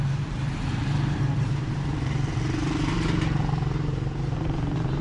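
Street traffic: a motor vehicle engine running close by with a steady hum, its pitch rising slightly about two and a half seconds in.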